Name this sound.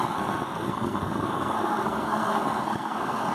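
gas torch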